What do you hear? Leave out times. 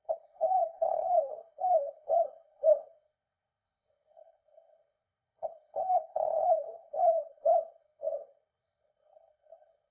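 Spotted dove cooing.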